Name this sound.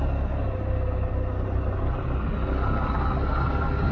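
vehicle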